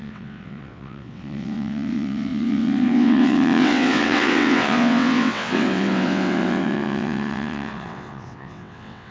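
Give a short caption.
Peugeot 106 Rallye's four-cylinder petrol engine revving hard as the car is driven through a cone slalom. The pitch climbs and drops again and again with each shift and lift.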